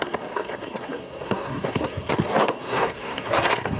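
A plastic toy fishing-game board slid out of its cardboard box: irregular scraping, rustling and light knocks of cardboard against plastic.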